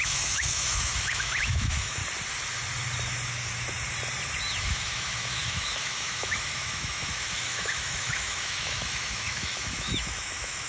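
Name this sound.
hose nozzle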